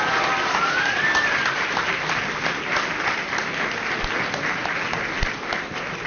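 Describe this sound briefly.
Audience applauding, a dense steady patter of many hands.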